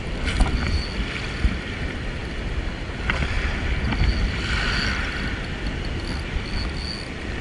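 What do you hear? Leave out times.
Wind rumbling on a furry microphone windscreen over the wash of river-mouth water and surf, with a faint high whine coming and going throughout.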